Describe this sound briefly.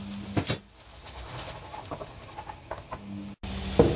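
Risotto rice sizzling faintly in a nonstick pan as it is stirred with a wooden spoon, with a few soft taps of the spoon.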